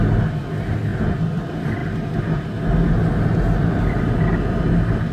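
Road-vehicle cabin noise while driving: a steady low engine and tyre drone with a hum, heard from inside the cab. It gets a little louder about two and a half seconds in.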